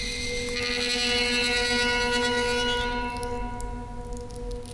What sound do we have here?
Sound effects > Other
Bowing metal stairs with cello bow 2
Bowing the metal part of the staircase in our apartment building. It's very resonant and creepy.
atmospheric, bow, effect, scary, eerie, metal, horror, fx